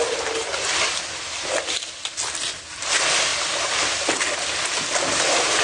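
Footsteps crunching and rustling through a thick layer of dry fallen leaves, with a few sharper crackles of twigs underfoot; the rustling eases briefly about two seconds in, then picks up again.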